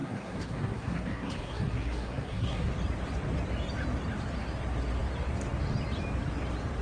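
Outdoor ambience: a steady low wind rumble on the microphone, with scattered faint bird chirps.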